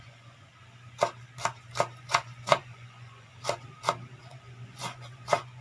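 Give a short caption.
Kitchen knife chopping green chili peppers on a bamboo cutting board.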